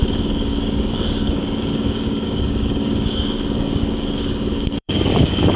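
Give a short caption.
A sailboat's engine running steadily while motoring at low speed.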